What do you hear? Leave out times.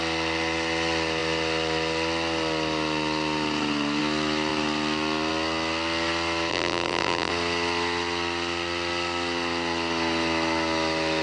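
Vintage two-man chainsaw running under load as it cuts through a log.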